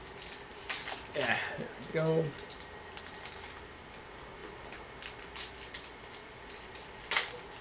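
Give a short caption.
Foil hockey-card packs being torn open and handled: crinkling wrapper foil with sharp rips and crackles at irregular moments, over a faint steady hum.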